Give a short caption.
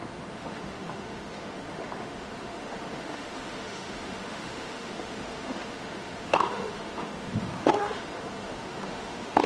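Tennis ball hit back and forth in a long baseline rally on a hardcourt.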